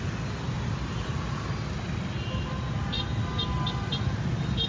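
Steady low rumble of street traffic. Starting about three seconds in, several short sharp clicks come at irregular intervals.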